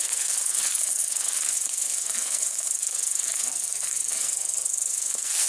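Footsteps swishing through tall wheat, the stalks brushing and rustling against the walker's legs, over a steady high hiss. The rustling grows louder near the end.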